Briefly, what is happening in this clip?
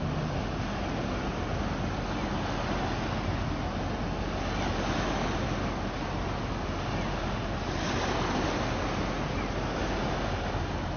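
Wind buffeting the microphone over the wash of water in the strait, swelling and easing in gusts, with a low steady hum underneath.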